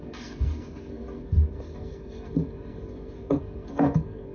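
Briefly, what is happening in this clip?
Hands working soft bread dough on a wooden board.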